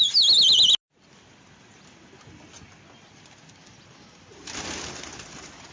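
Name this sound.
whistle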